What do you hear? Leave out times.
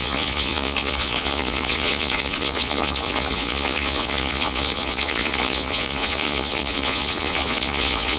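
The juices released by a whole chicken boiling in a steel wok over high heat, a steady, even noise as the liquid cooks off.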